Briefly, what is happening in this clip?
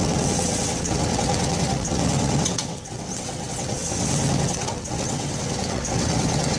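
Connector pin stitcher machine running at high speed, inserting bandolier pins into connectors and bending them to a right angle. Its cam-driven mechanism makes a fast, steady mechanical clatter.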